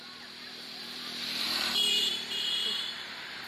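A vehicle passing on the road close by, its tyre and engine noise rising to a peak about one and a half seconds in and then fading, with two short high tones sounding at its loudest.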